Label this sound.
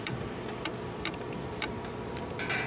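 handling noise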